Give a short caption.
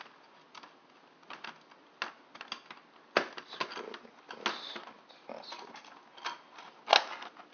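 Irregular clicks and taps of small metal screws and standoffs handled against a clear acrylic plate during hand assembly, with a few sharper knocks scattered through.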